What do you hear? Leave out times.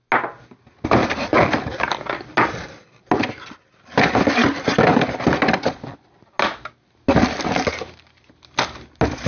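Cardboard shipping box being opened and plastic-wrapped items lifted out and set down: irregular bursts of rustling and scraping with short pauses between, and a few sharp clicks.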